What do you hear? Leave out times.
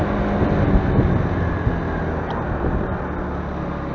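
Motorcycle engine running at low speed through a street, with road and wind noise.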